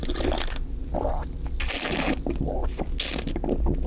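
Close-miked mouth sounds of a man sipping and tasting red wine: several short hissy slurps and breaths, the loudest about one and a half seconds in, with small wet mouth noises between them.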